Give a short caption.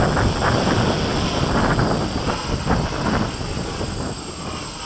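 Strong wind buffeting the microphone in gusts over the buzz of a Q450 quadcopter's propellers in flight.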